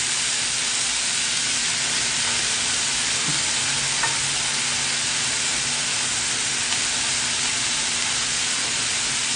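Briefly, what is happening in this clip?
Lobster tail meat, shrimp, scallops and sliced beef sizzling steadily on the hot grill plate of an electric hot pot and griddle combo, with a few faint taps.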